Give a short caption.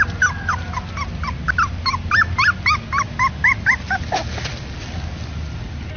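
Young puppy crying.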